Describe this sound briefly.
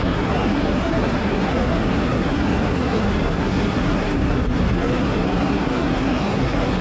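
Steady mechanical noise of rubber hose production machinery, knitting and spiral hose lines, running in a factory hall.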